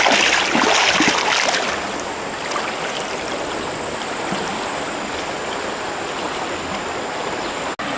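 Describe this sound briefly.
Steady rush of a shallow river flowing.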